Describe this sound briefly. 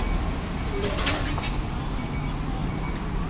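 Roadside traffic ambience: a steady low rumble of passing road vehicles.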